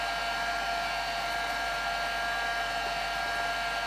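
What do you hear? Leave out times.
Electric heat gun running continuously, a steady airflow hiss with a constant whine from its fan motor, as it heats craft foam to soften it for shaping.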